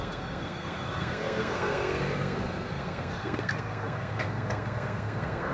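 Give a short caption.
Street traffic running past steadily, motor vehicles rumbling by.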